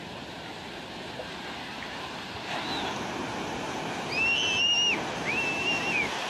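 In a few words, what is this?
ocean surf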